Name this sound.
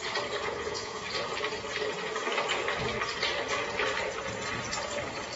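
water dispenser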